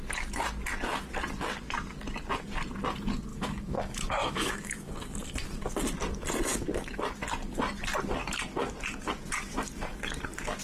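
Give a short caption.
Close-miked eating sounds: biting into and chewing large red sausages, with dense wet mouth clicks and smacking all the way through.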